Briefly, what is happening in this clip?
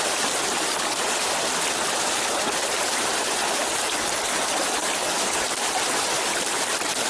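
Shallow mountain stream flowing over stones: a steady rushing of water, with a few small clicks.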